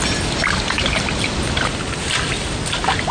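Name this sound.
water splashing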